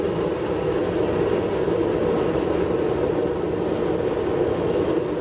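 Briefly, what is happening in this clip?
Home-built waste oil burner, a fire extinguisher bottle fed with air by a jumping-castle blower, running with a steady rushing flame and blower noise. The blower intake is partly blocked, so it is not at full output.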